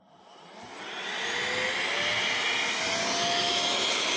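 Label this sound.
air duster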